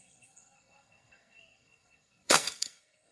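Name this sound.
air rifle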